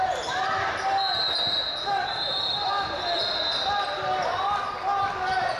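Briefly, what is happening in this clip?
Basketball game in a large gym: many voices talking and calling out from the sidelines, with short high squeaks several times and the ball bouncing.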